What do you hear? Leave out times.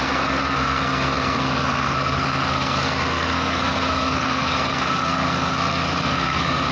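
Fiat 480 tractor's three-cylinder diesel engine running steadily under heavy load, hauling a fully loaded sugarcane trolley.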